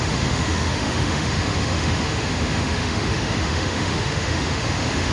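Sea surf: big waves breaking and washing in and out on a sandy beach, a steady rush of noise with a heavy low rumble.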